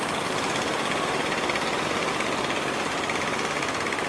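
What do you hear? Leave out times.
A fishing boat's inboard engine running with a fast, even knocking, heard over a steady wash of sea and surf.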